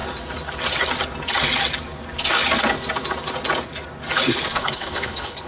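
Mechanical whirring and clattering in repeated bursts about a second apart, like the clockwork works of a coin-operated clown automaton running.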